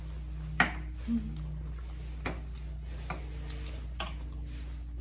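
Four sharp clicks of a metal fork against a plate, the first one the loudest and the rest about a second apart, over a steady low hum.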